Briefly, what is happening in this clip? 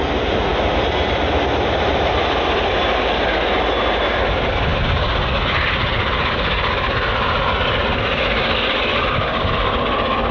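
Peppercorn A1 Pacific steam locomotive 60163 Tornado passing at speed with a long train of coaches.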